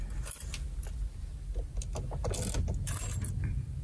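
Car keys jingling and clicking at the ignition of a 2013 Ford Fusion just before a key start, a few short rattles over a faint low rumble.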